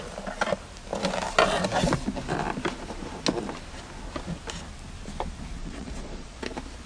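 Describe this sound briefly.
Handling noise from a radio-control transmitter's hard plastic case being turned over and its battery compartment handled: irregular clicks, knocks and rubbing, with a few sharper knocks along the way.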